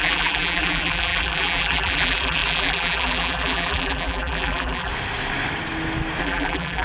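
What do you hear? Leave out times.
Tipper truck's diesel engine running while its raised dump body empties a load of gravel, a steady pouring hiss over the engine.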